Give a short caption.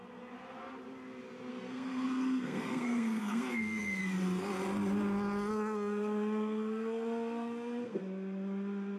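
Rally car engines at high revs on a tarmac stage, the engine note repeatedly falling and rising through braking and gear changes.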